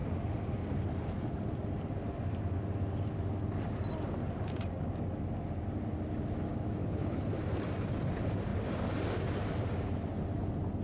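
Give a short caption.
A whale-watching boat's engine idling steadily under wind and sea noise, with water lapping around the hull.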